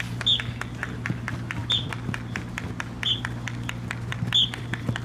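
Footsteps of footballers running quick agility steps through slalom poles on grass, a fast, uneven run of light taps. A short high chirp repeats about every second and a half over a steady low hum.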